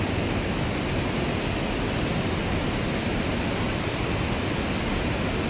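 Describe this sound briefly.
Steady, loud rush of a mountain stream running high, water pouring over rocks.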